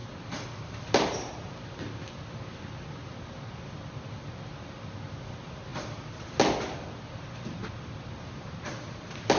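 Baseball bat hitting a pitched ball three times: a sharp crack about half a second in, another past halfway, and a third near the end, each with a fainter click about half a second before it.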